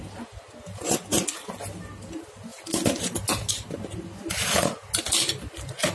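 Taped cardboard shipping box being handled and cut open: a string of sharp snips and scrapes, with a longer rasping stretch about four and a half seconds in.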